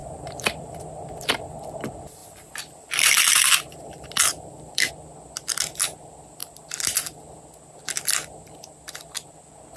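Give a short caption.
Plastic slime palette and containers being handled: a quick run of light clicks and taps.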